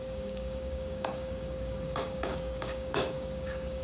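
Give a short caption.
Metal spoon clinking and tapping against a dark tube-shaped mould as cuscuz paulista is pressed and smoothed into it: irregular sharp clicks, sometimes several in quick succession, over a faint steady hum.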